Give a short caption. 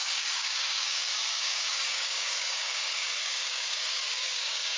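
Turbocharged super stock diesel pickup engine at full power while pulling a sled: a loud, steady hissing rush from the turbos and exhaust, with a faint engine tone underneath.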